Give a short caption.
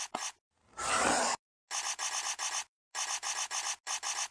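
Pen nib scratching across paper as an outline is drawn, in separate strokes.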